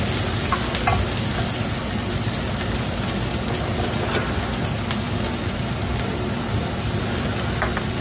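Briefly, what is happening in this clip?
Chopped garlic and shallot sizzling steadily in hot oil in a wok.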